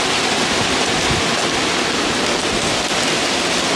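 Heavy rain falling steadily on a street, a dense even hiss with a few sharper drip taps scattered through it.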